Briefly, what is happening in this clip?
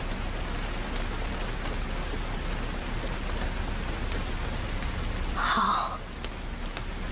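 Steady rain, an even hiss with scattered drop ticks.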